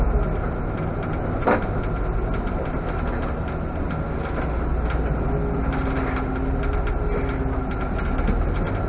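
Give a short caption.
Irisbus Citelis CNG city bus heard from the cab while driving.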